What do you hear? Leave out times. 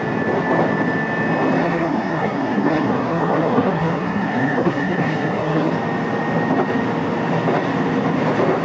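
Running sound heard aboard the motor car of a JR East E129 series electric train (KuMoHa E129-9): a motor whine that rises slowly in pitch as the train gathers speed, over a steady rumble with irregular clacks of the wheels on the rails.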